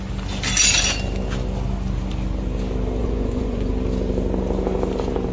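Construction-site background: a steady motor hum, with a single sharp metallic clink about half a second in.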